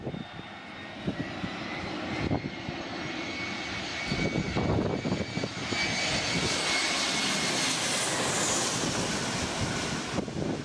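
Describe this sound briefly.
Jet airliner engines whining and rumbling as the planes pass low with gear down on final approach to land.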